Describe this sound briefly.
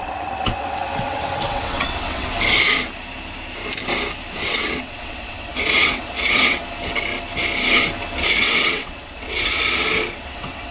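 Wood lathe.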